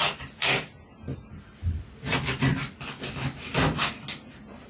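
Kitchen knife cutting a flounder in half on a wooden cutting board: faint scraping and handling, with a few sharp knocks of the blade against the board, the loudest about two-thirds of a second in and again near four seconds in.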